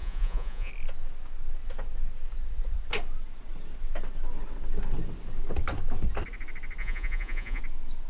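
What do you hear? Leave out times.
Dusk bush ambience: insects chirring in a steady high-pitched drone over a constant low rumble.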